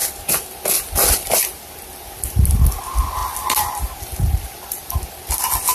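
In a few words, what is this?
embers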